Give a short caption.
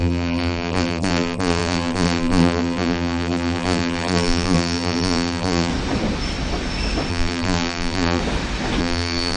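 Electric multiple unit train pulling slowly into a station.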